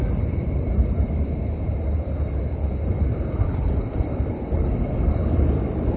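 Steady high-pitched chorus of insects, over an uneven low rumble.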